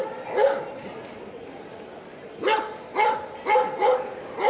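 Dog barking: two barks, then a run of five quick barks about two and a half seconds later.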